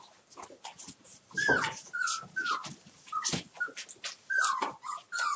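Month-old Entlebucher mountain dog puppies at play, giving a string of short high squeaks and yips, several sliding down in pitch, with short clicks in between.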